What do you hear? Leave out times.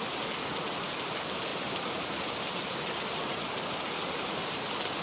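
Rain falling steadily: an even hiss with faint scattered drop ticks.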